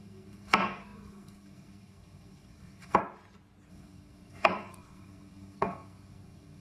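Chef's knife slicing strawberries on a bamboo cutting board: five sharp knocks, unevenly spaced, as the blade cuts through onto the board, over a faint steady low hum.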